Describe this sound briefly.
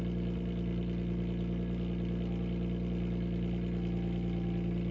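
Modified old Japanese sedan with a loud aftermarket exhaust, idling steadily.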